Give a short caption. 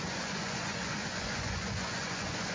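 Steady rushing of whitewater river rapids, an even roar of water with a few faint ticks.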